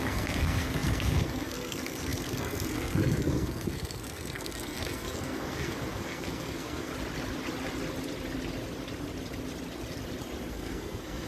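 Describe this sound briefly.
Steady rain patter and hiss on a wet street.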